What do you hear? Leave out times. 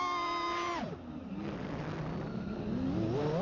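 Vifly X150 FPV quadcopter's brushless motors whining. The pitch rises slowly.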